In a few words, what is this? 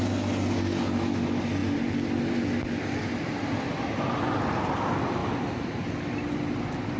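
vehicle engine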